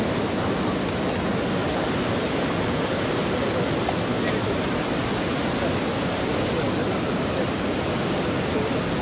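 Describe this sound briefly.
Loud, steady rushing of a large volume of muddy river water flowing through and below a dam spillway, an even noise with no break.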